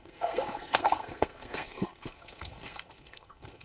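A lake trout thrashing in an ice-fishing hole as it is hauled up and lifted out by hand, water splashing and dripping. The splashing starts about half a second in and is loudest around a second in.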